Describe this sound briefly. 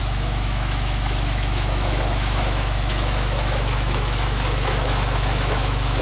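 Water jetting from a pipe outlet into a concrete fish pond: a steady splashing hiss over a low steady hum.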